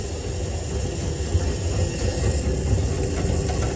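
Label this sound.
steam locomotive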